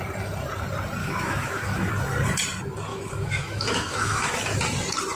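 Thick spiced yogurt being scraped with a spoon out of a bowl into a kadai of vegetables, the spoon clinking against the bowl and pan a few times, over a steady low hum.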